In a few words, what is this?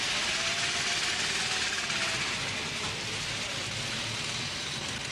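truck engine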